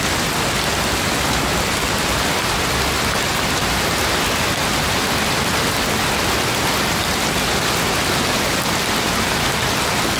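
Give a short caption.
Steady rain, an even hiss with scattered sharper drop hits.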